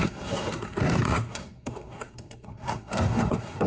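Packing tape on a cardboard box being slit with a pointed tool and torn off, with cardboard scraping and rustling. There are a few bursts of tearing and scraping, and a run of small clicks and crackles in the middle.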